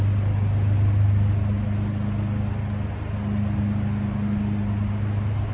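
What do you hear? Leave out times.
Steady low mechanical hum.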